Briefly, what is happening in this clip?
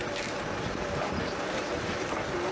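Wind buffeting the microphone in an irregular low rumble, with faint voices of people talking in the background.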